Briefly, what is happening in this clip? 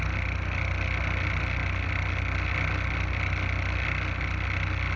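A small boat's motor running steadily under way, a constant low drone with the hiss of water churned up in the wake.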